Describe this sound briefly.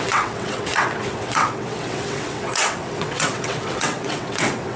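Dynafit Radical ST tech binding worked with a ski boot: many sharp, irregular metal-and-plastic clicks and snaps, some in quick clusters, as the boot steps into the toe pins, the front latch is locked and the heel riser is flipped to set its height. A faint steady hum runs underneath.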